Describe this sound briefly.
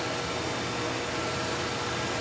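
Steady mechanical hum and hiss of running machinery or ventilation in a machine shop, with a few faint steady tones and no change in level.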